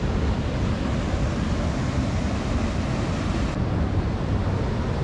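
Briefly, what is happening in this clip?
Waterfall running in heavy flood: a loud, steady rush of falling, churning water.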